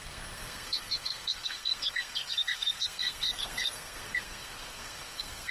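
Quail calling: a quick run of short, high chirps for about three seconds, then scattered single chirps, over a steady background hiss.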